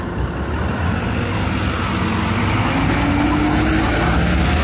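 A city bus driving past at close range amid street traffic. The noise swells to its loudest three to four seconds in, with a low whine that rises slightly in pitch.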